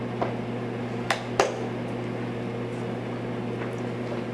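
Steady machine hum in a small tiled room, with a few short knocks. The two loudest knocks come close together about one and a half seconds in.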